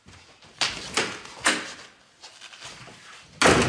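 A few short knocks, then a wooden panel door slammed shut near the end: one loud bang with a brief ring after it.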